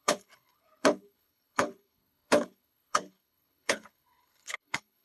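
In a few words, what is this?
machete chopping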